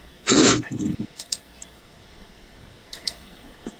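A short burst of breath noise on a headset microphone about half a second in, then a few faint clicks.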